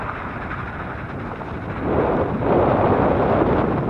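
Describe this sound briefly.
Wind rushing over the microphone of a camera on a moving electric mountain bike, mixed with rumbling road noise from the tyres on a sandy dirt track.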